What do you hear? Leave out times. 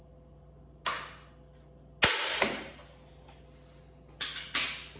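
Hand staple gun snapping staples through a plastic trash-can lid into the wood beneath.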